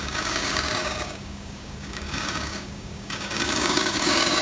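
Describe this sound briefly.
Edge of a stainless-steel Kizlyar kitchen cleaver slicing through a block of foam, a soft scraping hiss in three strokes, the last the longest and loudest, stopping abruptly. It is a sharpness test of the freshly resharpened edge.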